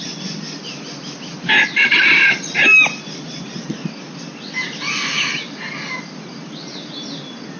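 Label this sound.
rooster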